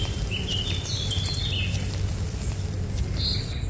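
A bird chirping in short high notes through the first two seconds and once more near the end, over a steady low background rumble.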